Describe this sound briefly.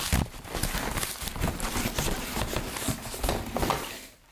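Cardboard shipping box being handled and pulled open on a wooden table: rustling and scraping cardboard with a quick, uneven run of knocks and thumps.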